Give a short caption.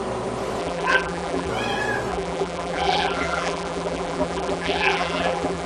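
Domestic cat meowing to beg for food.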